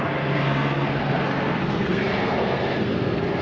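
Police helicopter flying over, its engine and rotor giving a steady, unbroken sound.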